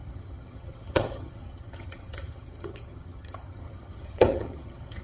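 Ladle ladling thick blended vegetable soup into a glazed clay bowl, heard mostly as a few light clicks and knocks of the ladle on the bowl's rim. Sharper knocks come about a second in and again near the end.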